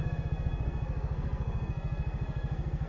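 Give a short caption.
Motorcycle engine running while riding.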